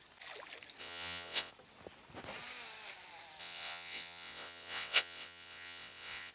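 River current swirling and gurgling around the base of a palm trunk standing in the water, with two sharp clicks a few seconds apart that are the loudest sounds.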